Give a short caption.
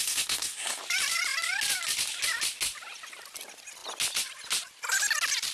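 Pistol shots fired in quick strings during a practical shooting stage: many sharp cracks in rapid succession.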